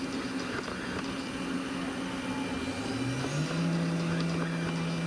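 Haas VF-2 CNC vertical mill running with flood coolant spraying inside the enclosure. About three seconds in, its spindle tone rises quickly in pitch, then holds steady at a speed of around 10,000 rpm.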